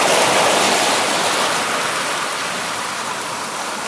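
A soft, steady rushing like water or surf, swelling in the first moment and then slowly easing off.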